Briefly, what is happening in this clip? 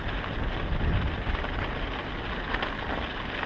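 Mountain bike tyres rolling over a snow-covered road: a steady rushing noise with a low rumble and a couple of sharp clicks from the bike.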